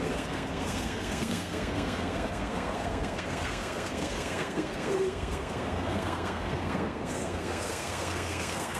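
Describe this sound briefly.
Freight train's boxcars rolling past at close range: steel wheels clacking over the rail joints, with the steady rumble and rattle of the cars.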